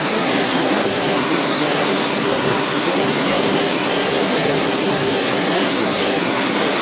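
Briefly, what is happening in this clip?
Ocean surf breaking on the beach, a steady rush of waves without let-up.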